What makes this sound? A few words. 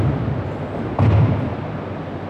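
ball impact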